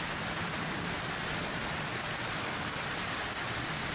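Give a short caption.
Steady rain falling, an even hiss of drops.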